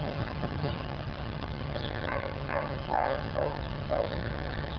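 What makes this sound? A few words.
dog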